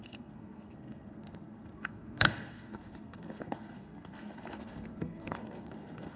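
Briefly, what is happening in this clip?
Cardboard and paper packaging rustling and crinkling as an action camera's box is unpacked, with sharp clicks and knocks of small plastic parts being handled.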